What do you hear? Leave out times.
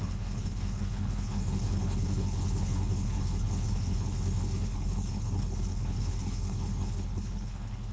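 1955 Chevrolet Cameo pickup's engine idling shortly after a cold start, a steady low exhaust rumble.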